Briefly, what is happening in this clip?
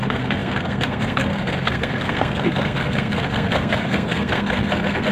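Metal wire whisk beating a runny egg-and-sugar batter in a plastic bowl: fast, uneven ticking and clattering of the wires against the bowl, over a steady low hum.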